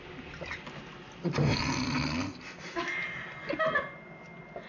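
A man drinking from bottles one after another, swallowing and gulping, with a sudden loud sound about one and a half seconds in and a few short sharp knocks and clinks later on.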